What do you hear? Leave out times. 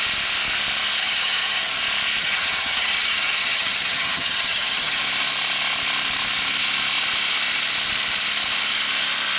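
Bosch brushless impact driver hammering without a break as it drives a 4-inch hex-head screw through a socket into a log round. It is struggling under the load.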